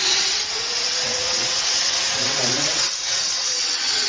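A small motor running steadily, its whine drifting slowly up and down in pitch over a constant hiss.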